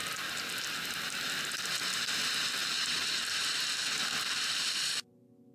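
Heavy rain falling steadily, with a few sharper clicks of single drops landing; it cuts off suddenly near the end.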